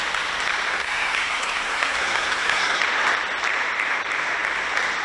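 Congregation applauding steadily.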